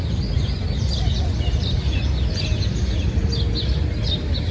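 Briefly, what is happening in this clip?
Steady low wind noise on the microphone.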